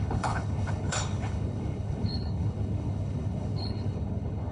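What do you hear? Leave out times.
A metal ladle clanks and scrapes against a saucepan and a stainless steel strainer as fish bone sauce is ladled and strained.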